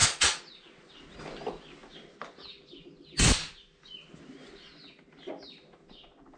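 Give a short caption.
Four brief, loud bursts of noise, with faint bird chirps in the background between them.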